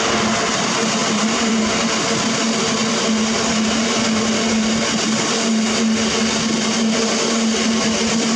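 Freight train of bogie open box wagons rolling steadily past behind a Class 66 diesel locomotive: continuous wheel-on-rail noise with a steady low hum.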